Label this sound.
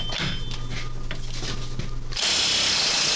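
impact wrench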